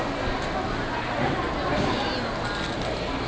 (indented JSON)
{
  "title": "竹南第二公有零售市場, Zhunan Township - Walking through the market",
  "date": "2017-01-18 08:33:00",
  "description": "Walking through the market, Traffic Sound",
  "latitude": "24.69",
  "longitude": "120.88",
  "altitude": "14",
  "timezone": "GMT+1"
}